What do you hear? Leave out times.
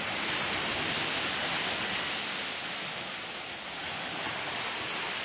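Rough sea surf rushing and breaking against the shore, a loud steady wash of water that swells and eases, dipping briefly a few times.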